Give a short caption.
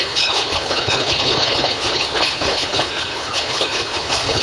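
Steam locomotive whistle sounding four blasts of a chord of several tones, the last one long, over the train's running noise; afterwards the train rolls on with its wheels clicking over the rail joints.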